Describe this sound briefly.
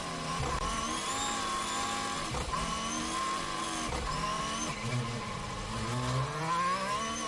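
Turbo V6 Formula 1 engine of a 2021 Alfa Romeo, heard from the onboard microphone.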